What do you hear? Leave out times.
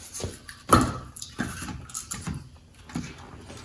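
Split cherry firewood being set piece by piece into the metal cradle of a hand-crank firewood bundler.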